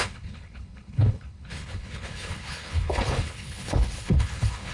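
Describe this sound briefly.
Paper towel wiping the inside of an empty clear plastic storage tub, with light rubbing and a few knocks of the plastic.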